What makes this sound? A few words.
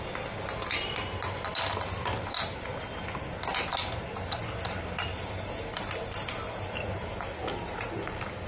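slate pencils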